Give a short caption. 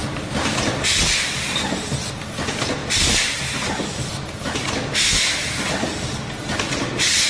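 Automatic spout-pouch filling and capping machine running.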